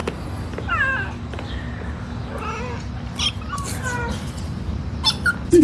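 Cats meowing: several wavering mews that rise and fall in pitch, about half a second in, near the middle and again about three and a half seconds in, with a few light clicks. A brief louder sound comes near the end.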